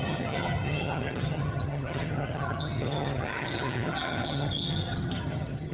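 A basketball being dribbled on a hardwood gym floor, a low bounce about once a second, among voices of players and spectators echoing in the gym.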